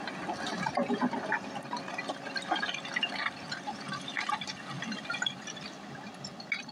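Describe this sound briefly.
Broken quarry stone clattering and crackling as a Hyundai 210 excavator's bucket digs into a rock pile.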